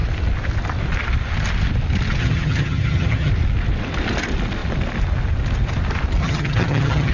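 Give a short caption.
Heavy wind buffeting on a helmet-mounted GoPro's microphone as a mountain bike rides down a rocky trail, with steady clatter of the bike and tyres over stones.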